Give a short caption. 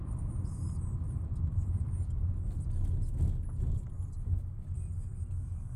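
Steady road noise of a moving car, heard from inside: a low rumble of tyres and engine with a hiss on top.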